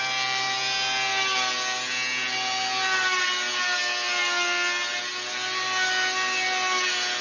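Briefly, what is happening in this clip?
Ridgid R4330 13-inch benchtop thickness planer cutting maple boards: a loud motor and cutterhead whine under load, its pitch wavering as the cut varies.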